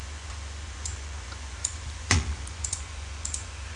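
Computer mouse clicking a few times as elements are selected and dragged, with one louder knock a little past halfway, over a steady low hum.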